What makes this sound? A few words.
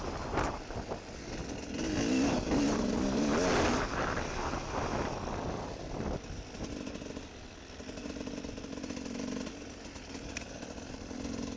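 motorcycle engine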